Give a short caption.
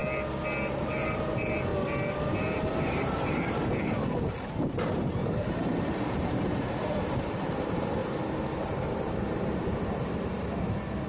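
JCB 3DX backhoe loader's diesel engine running hard under load in thick mud, with a slowly rising whine.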